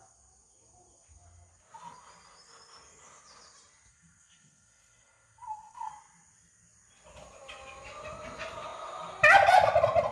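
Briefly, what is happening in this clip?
Domestic turkey tom gobbling.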